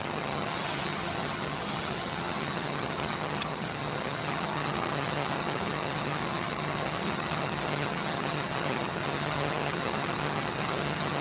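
Steady rumble and hiss of a Scania K410 coach pulling away through a coach station, blended with traffic noise, with one brief click a few seconds in.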